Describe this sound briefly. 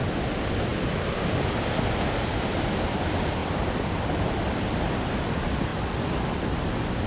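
Steady, even rushing noise with no distinct events, heaviest in the low end: outdoor air and water noise on the trail.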